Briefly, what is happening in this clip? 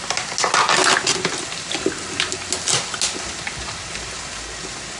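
Kitchen handling noises.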